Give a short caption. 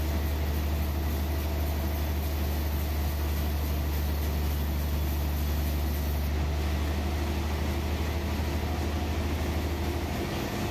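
Large band sawmill machinery running steadily with an even, deep drone.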